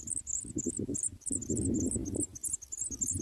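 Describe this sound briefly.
African pipit nestlings begging.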